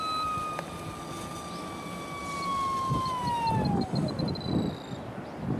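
Electric motor and rotor of a JR SuperVoyager 500 RC helicopter whining on the pad. The pitch sinks slowly, then drops away steeply after about three seconds as the head winds down. Gusty low rushing sounds come around the four-second mark.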